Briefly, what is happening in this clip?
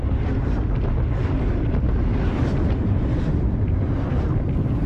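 Freight train's wagons rolling past close by: a steady loud rumble of steel wheels on the rails, broken by frequent sharp clicks as the wheels pass over the track.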